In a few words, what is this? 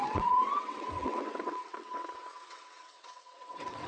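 scooter engine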